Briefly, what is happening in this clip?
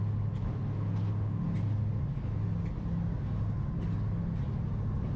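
Steady low drone of a cruise boat's engines under way, with water rushing along the hull.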